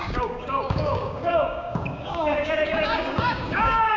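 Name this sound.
ball bounce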